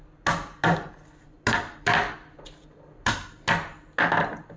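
Pestle knocking down onto garlic cloves on a wooden cutting board to smash them: about nine sharp wooden knocks, mostly in pairs.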